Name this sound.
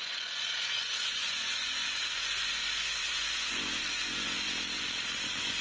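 power tool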